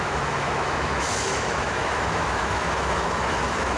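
Street traffic: the steady low rumble of a heavy vehicle's engine, with a short hiss about a second in.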